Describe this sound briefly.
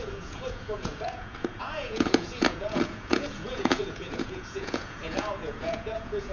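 A faint man's voice from a football commentary playing in the background, with scattered light clicks and taps of trading cards being shuffled by hand.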